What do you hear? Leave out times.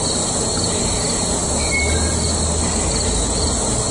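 Outdoor ambience of insects trilling steadily.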